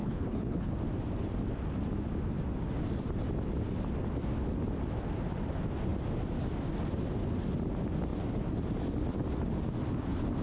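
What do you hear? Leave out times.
Car driving on city streets.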